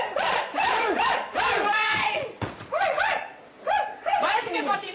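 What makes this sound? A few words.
human voice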